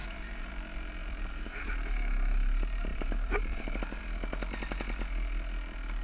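Mountain bike rolling fast down a dirt forest trail: a steady low rumble on the mounted camera, with bursts of quick rattling clicks as the bike runs over roots and bumps. The loudest single knock comes about three seconds in.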